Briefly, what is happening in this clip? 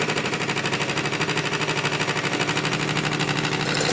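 Bosch Tassimo pod brewer's pump buzzing steadily as it pushes hot water through the T Disc.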